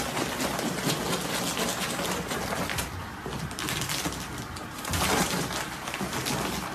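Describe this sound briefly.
Ferrets scrabbling through a ribbed clear plastic hose: a dense, irregular patter of claw clicks and scrapes on the plastic.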